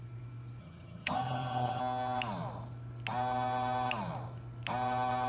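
Small 12-volt Seaflo bilge pump motor switched on and off three times with the momentary manual position of its rocker switch, running out of water for about a second each time with a steady whine, then winding down in falling pitch after the switch clicks off.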